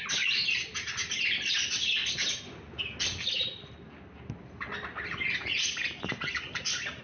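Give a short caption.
A flock of budgerigars chattering and squawking: dense, overlapping high chirps and squawks.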